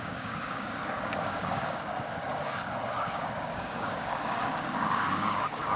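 Renault Duster SUV driving on packed snow, its engine running steadily and getting louder near the end.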